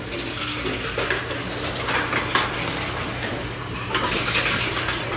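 Aluminum cans being fed one at a time into an Envipco reverse vending machine: metallic clatter and clicks as the cans go in and the machine takes them, over a steady low hum.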